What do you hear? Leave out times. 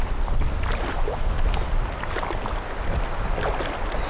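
A border collie wading through a shallow river, its legs splashing and sloshing in short, irregular strokes.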